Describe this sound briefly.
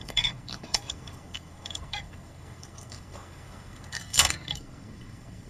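Close-miked mouth sounds of someone eating soy-marinated raw salmon.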